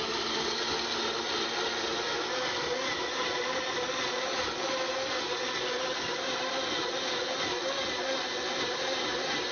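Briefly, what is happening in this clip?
Blendtec blender motor running its smoothie program, blending a jar of fruit, spinach and water.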